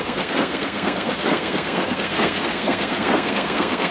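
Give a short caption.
Dense, soft crackling and pattering noise that slowly grows louder, opening a film-score track before the voice comes in.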